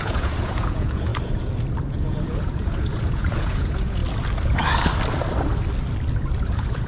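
Wind buffeting the microphone as a steady low rumble, with small waves washing and lapping against the rocky shoreline. A brief louder splash a little past halfway.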